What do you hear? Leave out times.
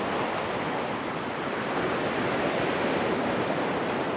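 Ocean surf breaking and washing up a pebble beach, the noise swelling and ebbing in about five surges.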